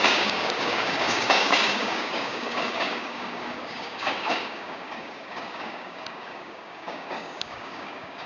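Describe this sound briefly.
JR 211 series electric multiple unit pulling out and accelerating past: the traction motor hum rises slowly in pitch and the wheels click over the rail joints.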